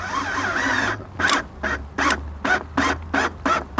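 Makita cordless drill driving a screw into a round wooden pole: a squeaky whir with wavering pitch for about a second. A run of short, evenly spaced squeaks follows, about two or three a second, as the screw is snugged down until it holds.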